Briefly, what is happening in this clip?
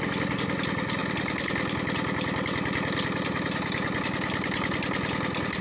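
A 16 hp Ghazi single-cylinder diesel engine running steadily under load, belt-driving an irrigation water pump.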